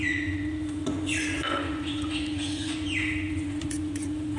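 A metal utensil stirring beaten egg mixture in a glass baking dish, making a few short scrapes and light clinks against the glass.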